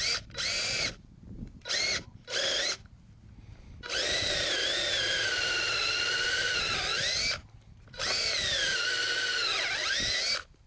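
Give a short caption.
Cordless drill boring holes into a green hardwood log thought to be ironbark, its motor whine rising and falling in pitch as the bit loads up in the wood.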